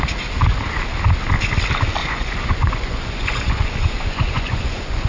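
Wind rumbling and buffeting on the microphone, with light water sloshing and lapping at the shallow shoreline.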